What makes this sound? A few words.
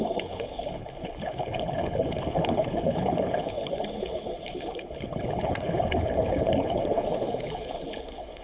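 underwater noise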